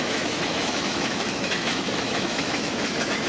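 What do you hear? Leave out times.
Freight cars of a passing freight train rolling by close up, steel wheels clacking over the rail joints in a steady rolling din.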